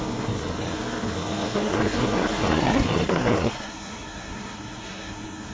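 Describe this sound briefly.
Ocean surf breaking and washing up the sand, with wind buffeting the microphone.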